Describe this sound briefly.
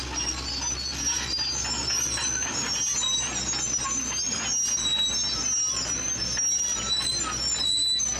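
Loaded dump truck's diesel engine running steadily as it drives down a dirt slope, with repeated high-pitched squeals from its brakes throughout.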